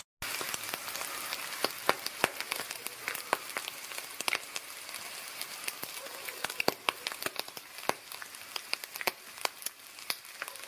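Chopped bacon frying in a pan: a steady sizzle full of sharp crackles and pops from spitting fat.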